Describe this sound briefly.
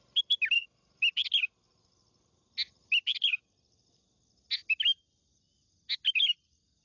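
Sooty-headed bulbul singing.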